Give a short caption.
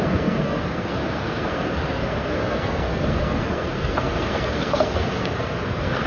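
Steady wind buffeting the microphone over choppy harbour water.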